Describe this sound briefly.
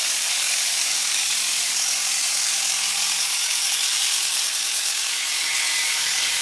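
Handheld angle grinder running steadily.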